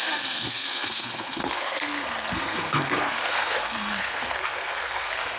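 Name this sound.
washing food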